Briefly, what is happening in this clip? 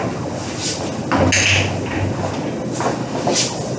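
Pool balls clacking on a pool table as shots are played: the cue tip striking the cue ball and balls knocking together. A series of sharp clacks in clusters.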